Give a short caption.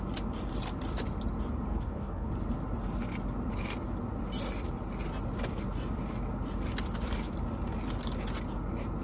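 Wavy potato chips being chewed and the chip bag being handled: scattered short crunches and crinkles over a steady low hum of a car's cabin.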